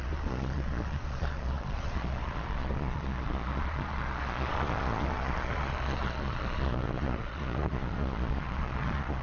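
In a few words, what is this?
wind noise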